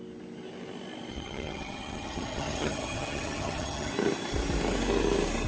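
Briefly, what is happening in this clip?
Electric hand mixer running, its beaters whipping fresh cream and cocoa powder in a plastic bowl.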